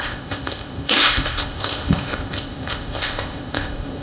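Trading cards and foil packs being handled on a table, heard as a few sharp snaps and clicks. The loudest snap comes about a second in.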